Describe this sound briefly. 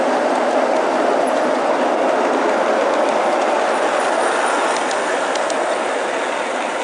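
G scale model freight train behind an Aristocraft 2-8-2 Mikado locomotive, its wheels and running gear rolling along the garden railway track with a steady rumble and clatter.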